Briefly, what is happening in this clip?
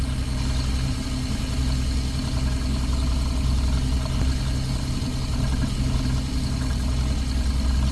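Cessna 170's six-cylinder air-cooled Continental engine and propeller running steadily at low taxi power, a deep even drone.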